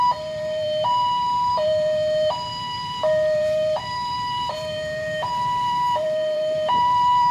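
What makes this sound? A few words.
level crossing alarm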